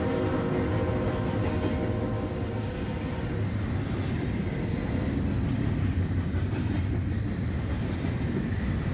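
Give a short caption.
A GE ET44AC locomotive's air horn sounds several blasts as the train approaches and passes.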